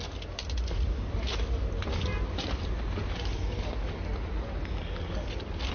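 Footsteps on gravel and frozen ground, heard as scattered light ticks over a low steady rumble.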